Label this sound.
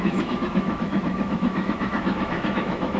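steam train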